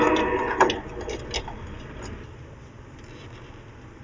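The tail of the preceding sound dies away over the first second. A few faint, scattered clicks follow, then low room tone close to silence.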